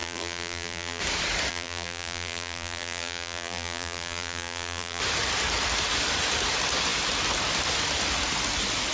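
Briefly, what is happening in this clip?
HO scale model trains running past on parallel tracks: a steady hiss of small metal wheels rolling on the rails with a faint motor hum.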